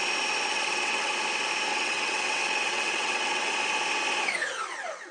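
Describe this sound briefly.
Electric blender running steadily as it blends a strawberry milkshake thick with a whole carton of ice cream.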